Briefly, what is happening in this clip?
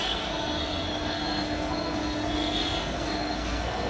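WDP4D diesel locomotives passing at close range: a steady heavy rumble of engine and wheels on the rails.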